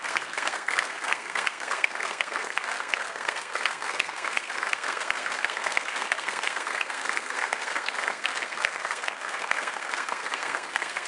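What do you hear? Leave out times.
Audience applauding: many hands clapping together in a steady, dense clatter.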